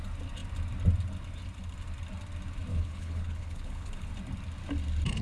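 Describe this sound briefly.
Outboard motor running at slow trolling speed, a steady low drone.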